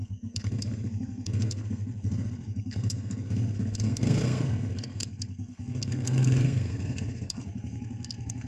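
A motorcycle engine running nearby, swelling up twice in the middle, with scattered sharp metal clicks from a spanner turning a bush puller's bolt.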